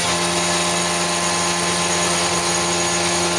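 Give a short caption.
Belt-driven RF-45-type CNC milling machine hogging metal with a 5/8-inch two-flute carbide end mill at about 5,000 RPM, feeding at 60 inches per minute with a 0.22-inch depth of cut: a loud, steady cutting whine with high ringing tones.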